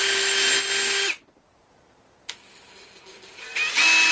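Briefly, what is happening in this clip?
Cordless drill boring small holes in a laminated wooden net hoop.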